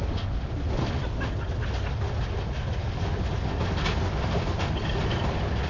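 Zamperla Windstorm roller coaster train running through banked turns, heard from onboard the back car: a loud, steady rumble of its wheels on the steel track, with scattered clicks and rattles.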